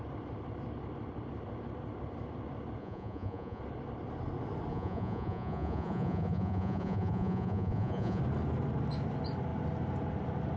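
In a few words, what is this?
bus engine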